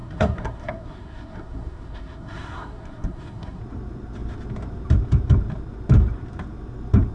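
Black plastic sink-drain fittings knocking and clicking as a slip-joint nut is hand-tightened onto the tailpiece, a stubborn nut worked round by hand. A few scattered knocks at first, then a cluster of sharper, louder knocks in the last few seconds.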